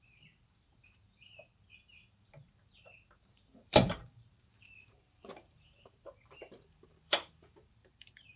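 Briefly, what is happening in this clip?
Metal clunks and clicks as a brake caliper is fitted over the pads and disc and fastened with hand tools on a 2018 Mazda MX-5.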